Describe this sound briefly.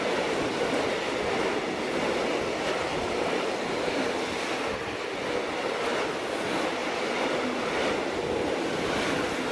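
A long freight train of loaded hopper wagons rolling past close by, a steady rolling rumble of wheels on rail, with faint high wheel squeal at times on the curve.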